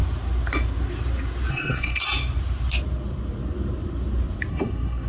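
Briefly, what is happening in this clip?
A few light clinks and taps of kitchenware.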